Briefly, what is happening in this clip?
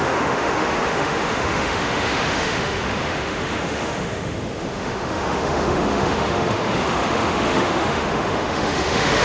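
Ocean surf breaking and washing up a sandy beach, a continuous rushing that swells and eases as the waves come in.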